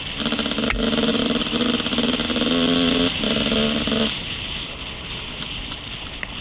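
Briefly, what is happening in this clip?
Dual-sport dirt bike engine ridden on a trail, its note climbing as the throttle opens, easing off and climbing again several times.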